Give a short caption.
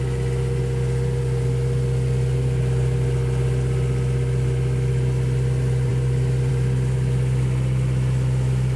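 Farm tractor engine running at a steady, constant speed while working a rear-mounted fertilizer spreader, a continuous even drone.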